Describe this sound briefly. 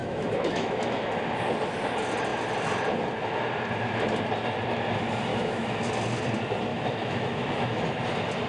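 JR Kyushu 787 series electric train heard from inside the passenger cabin while running at speed: wheels drumming on the rails with irregular rail-joint clicks.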